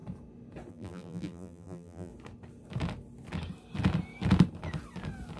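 Hands pressing and pushing pizza dough out across a metal pizza pan, with soft scattered taps and knocks of the pan on the countertop and a few louder thumps about two and a half to four and a half seconds in.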